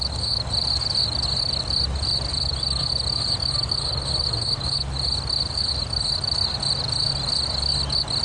Soundscapes > Nature
Windy conditions with rooster sound